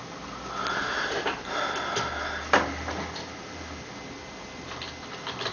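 Computer mouse and keyboard clicks. One sharp click comes about three seconds in, and quick small key taps follow near the end as a word is typed. Before the sharp click, from about a second in, there is a soft rustling noise.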